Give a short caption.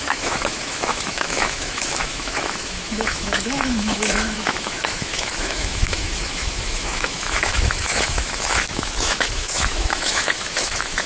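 Steady rain falling, with many individual drops ticking close by over an even hiss.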